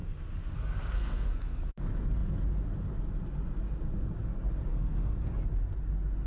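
Steady low rumble of road and engine noise inside a moving car, with a momentary break about two seconds in.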